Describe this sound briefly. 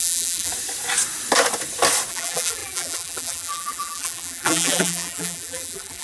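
Scattered pops and crackles from spice frying in hot oil in an iron wok over a crackling wood fire, over a faint sizzle.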